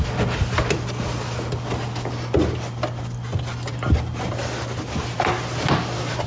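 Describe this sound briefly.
Carpeted trunk trim panels being pushed and tucked back into place by hand: rubbing and scuffing of the fabric-covered panels.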